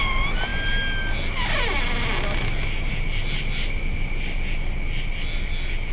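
Rural summer evening ambience. A steady high insect trill runs throughout and turns into a regular chirping about three times a second from halfway through. A few short whistled calls and one steeply falling call come in the first two seconds, over a faint low rumble.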